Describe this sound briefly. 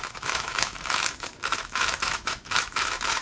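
GAN 356 M magnetic 3x3 speed cube being turned fast by hand, out of the box and not yet lubricated: a quick run of plastic clicks and scraping layer turns with a papery, sandy sound. There are a few brief pauses between runs of turns.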